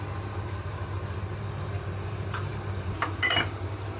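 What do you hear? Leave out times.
Semolina-almond dough cookies deep-frying in oil in a kadai.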